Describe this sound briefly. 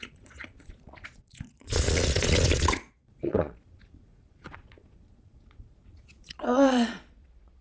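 Close-miked eating of cold naengmyeon.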